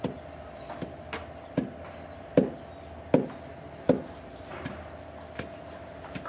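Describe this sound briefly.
A wooden pestle pounding boiled cassava and plantain into fufu in a mortar.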